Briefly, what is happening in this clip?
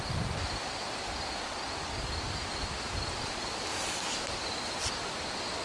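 Steady high insect chirring of outdoor ambience.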